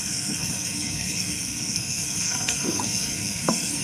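MSR Dragonfly liquid-fuel stove burning with a steady hiss while it warms up after priming, before its generator is hot enough for the flame to settle. A few light knocks come about three seconds in.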